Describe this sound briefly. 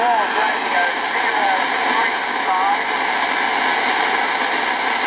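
Long-distance skip signal from an RCI-2980WX radio's speaker: a loud, steady hiss of band noise with a faint distant voice coming through it, the Australian station answering a DX call.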